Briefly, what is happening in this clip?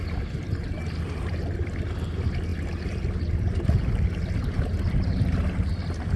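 Steady low rumble of a boat on open lake water, with water washing against the hull.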